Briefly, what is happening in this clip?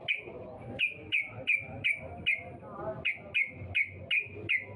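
Yellow-vented bulbul (trucukan) giving its 'cuk cuk' call: short notes repeated in quick runs of two to five, with brief pauses between the runs.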